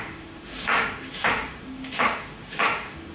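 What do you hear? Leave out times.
Chef's knife chopping onion on a wooden cutting board.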